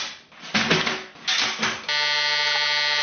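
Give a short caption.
Handheld plasma cutter cutting a quarter-inch steel plate.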